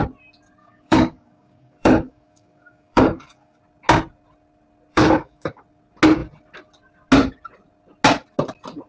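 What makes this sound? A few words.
strikes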